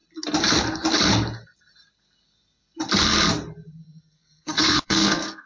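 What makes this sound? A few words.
sewing machine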